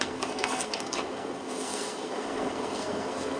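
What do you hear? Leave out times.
Small metal parts clicking and clinking as they are handled: an L-bracket with its steel pin and brass thumb screw set on a T-track rail.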